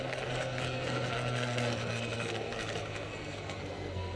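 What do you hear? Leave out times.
Classic Mini race car's engine heard from inside the cabin, running hard at a steady note.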